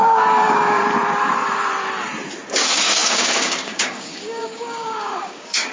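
A man's long, held scream as he leaps on a rope jump, sliding slightly down in pitch. About two and a half seconds in comes a loud rush of wind noise, then a shorter shout.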